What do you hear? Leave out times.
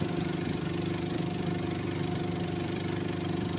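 Small boat's motor running steadily at one pitch as the boat cruises, with water rushing and splashing along the hull.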